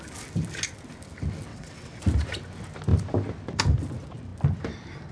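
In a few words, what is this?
sigh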